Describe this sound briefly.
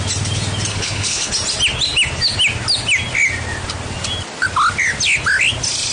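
White-rumped shama (murai batu) singing varied whistled phrases over steady rain.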